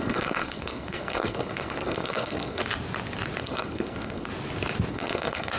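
Plastic wrapper crinkling as it is handled and opened, in irregular crackles that are busiest near the start and again near the end.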